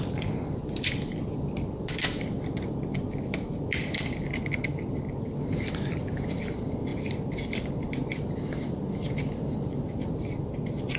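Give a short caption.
Scattered small metallic clicks and scrapes of a folding hex-key set being handled and worked in the bolt of an archery stabilizer quick disconnect, loosening a thick bolt, over a steady low hum.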